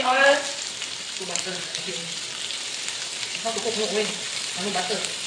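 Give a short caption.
Meat and seafood sizzling on an electric tabletop grill plate.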